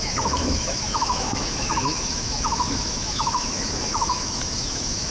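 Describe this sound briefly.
Steady high-pitched insect drone.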